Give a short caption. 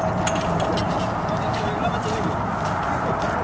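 Men's voices talking over outdoor background noise, with a few sharp metallic clinks as the metal tube poles of a portable soccer goal are handled and fitted together.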